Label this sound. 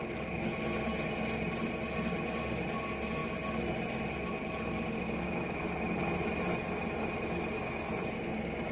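chamfering machine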